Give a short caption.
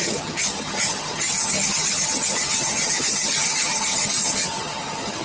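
Felt-tip marker faintly scratching on squared notebook paper in quick back-and-forth colouring strokes.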